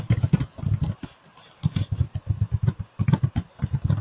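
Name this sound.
keyboard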